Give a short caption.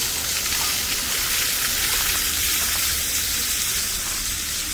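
Park fountain spraying and splashing into its basin: a steady rush of falling water.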